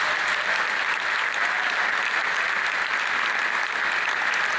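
A large concert-hall audience applauding, a dense steady wash of clapping from thousands of hands.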